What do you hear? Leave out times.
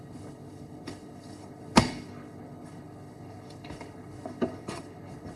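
Chef's knife cutting raw chicken breast into strips, the blade knocking against the cutting board.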